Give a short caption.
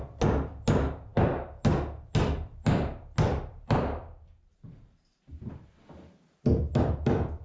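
Hammer driving 4-inch steel spikes through 2x6 studs and a wooden bottom plate.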